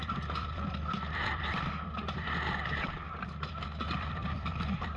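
Steel plate armour clanking and scraping in close grappling, with frequent short metal knocks over a steady rumble of armour rubbing against the chest-mounted camera.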